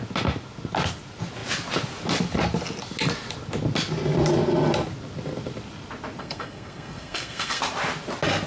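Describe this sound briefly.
Light handling noises: scattered soft clicks and knocks.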